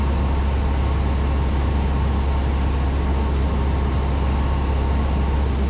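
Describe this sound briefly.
Cessna 172's piston engine and propeller running steadily in flight, a constant low drone heard inside the cockpit.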